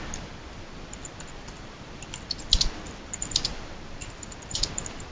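Computer keyboard being typed on: irregular key clicks over a low steady hum.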